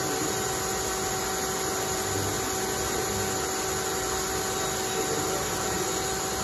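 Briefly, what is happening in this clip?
Cordless drill running continuously at a constant speed, spinning a homemade wooden centrifuge rotor: a steady motor whine over a whirring hiss.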